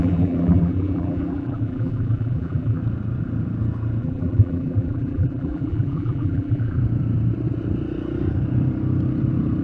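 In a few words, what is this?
vehicle engine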